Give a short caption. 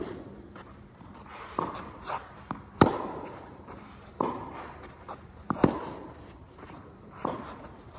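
Tennis rally.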